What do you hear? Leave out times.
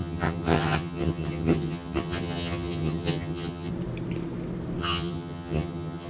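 A person chewing food close to the microphone: faint, irregular clicks and crunches of eating, over a faint steady hum.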